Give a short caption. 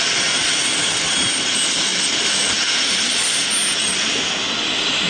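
Ultrasonic dental scaler working along the lower front teeth to strip off tartar (calculus), its thin high whine coming and going over the steady airy hiss of the dental suction tube.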